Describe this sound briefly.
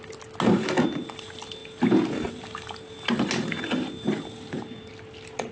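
Metal ladle scooping liquid in a metal pot and pouring it back.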